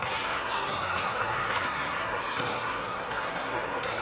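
A basketball bouncing on an indoor court, several sharp knocks, over a steady background hubbub of voices in the hall with a few brief high squeaks.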